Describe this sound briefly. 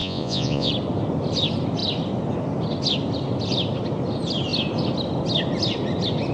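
Dawn chorus of small birds: a dense, unbroken run of short high chirps over a steady low background rumble.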